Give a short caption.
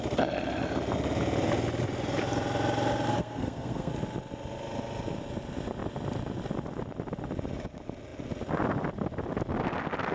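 Kawasaki KLR motorcycle's single-cylinder engine running under way.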